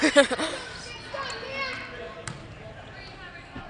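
A commentator laughs briefly, then gymnasium game sound follows: a basketball being dribbled on the hardwood under faint voices from the court and stands, with one sharp click about two and a half seconds in.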